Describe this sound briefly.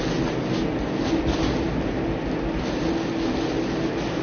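Steady hum of an electric fan in a small room.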